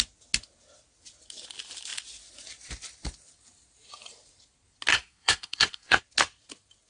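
A knife being batoned through a stick of dry wood to split kindling: sharp knocks on the blade's spine, two near the start, two about three seconds in, then a quick run of about six. Between the knocks comes a dry splitting, tearing sound of the wood giving way.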